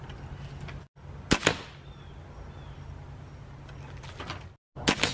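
Two shots from a Beeman R9 spring-piston break-barrel air rifle, about three and a half seconds apart, each a sharp report followed closely by a second crack.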